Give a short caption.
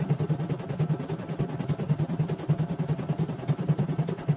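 CNY portable computerized embroidery machine stitching a design: the needle bar and hoop drive run with a rapid, even chatter of needle strokes.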